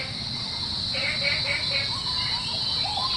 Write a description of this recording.
Early morning, Frogs sound, Bird calls, Aircraft flying through, Bird calls, Zoom H2n MS+XY